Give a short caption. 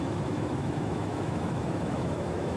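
Class 50 diesel locomotive 50008 'Hanson & Hall' with its English Electric 16CSVT V16 diesel engine running steadily at idle, heard close beside the engine-room grilles.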